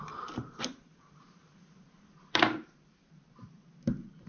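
Small clicks and knocks of a soldering iron and bullet connectors handled in a metal bullet-holding jig while desoldering the connectors from ESC wires. There are four or five separate clicks, the loudest about two and a half seconds in, over a faint hiss in the first second.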